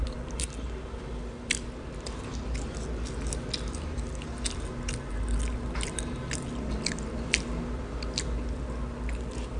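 Close-miked chewing of fried fast food, with scattered sharp wet mouth clicks and light crunches.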